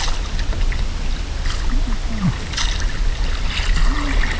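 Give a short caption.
Kayak paddling: paddle blades dipping and pulling through the water with splashing and dripping, and water lapping at the hull.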